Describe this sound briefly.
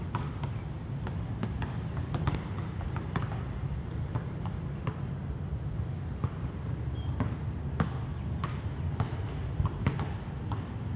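Scattered light taps and clicks at an irregular pace over a steady low hum.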